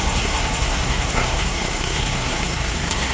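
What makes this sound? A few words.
truck engine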